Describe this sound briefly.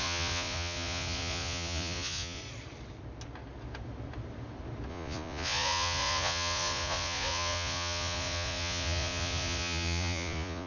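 Electric power screwdriver backing out two screws from a plastic fan housing.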